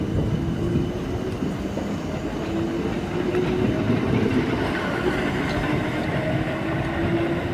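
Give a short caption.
Class 455 electric multiple unit pulling away, its traction motors whining with a slowly rising pitch as it gathers speed over the rumble of wheels on rail.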